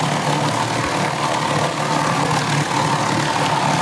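Meatball production machine running steadily, a constant mechanical drone as meat paste is fed into its hopper.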